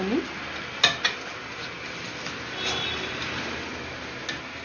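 Metal spatula stirring and scraping spiced, batter-coated shredded cabbage frying in oil in a pan, with a soft sizzle and two sharp metal knocks on the pan about a second in.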